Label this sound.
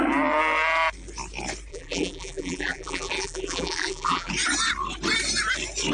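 pigs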